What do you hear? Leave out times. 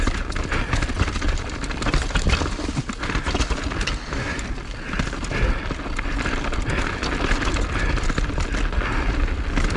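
Downhill run on a ski slope: edges scraping and chattering on packed snow through the turns, with wind rumbling over the microphone.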